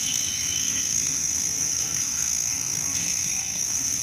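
A steady, high-pitched chorus of calling insects, with a few faint chirps over it and a low rumble underneath.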